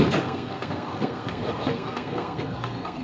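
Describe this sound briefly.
HP 2515 all-in-one inkjet printer running a copy job, its mechanism whirring and clicking.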